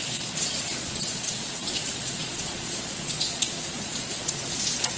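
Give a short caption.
Chef's knife slicing through a barrel-roasted leg of lamb with a crisp crust, giving faint crackles and clicks over a steady hiss and low hum.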